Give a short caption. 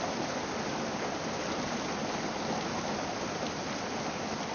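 Heavy rain shower pouring down with a steady, even hiss.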